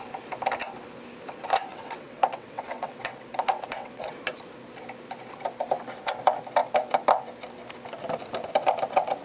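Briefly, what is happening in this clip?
Metal tool scraping and scratching inside the contacts of a quarter-inch input jack in quick, irregular clicks, scraping off a crust of oxidation left by flood mud.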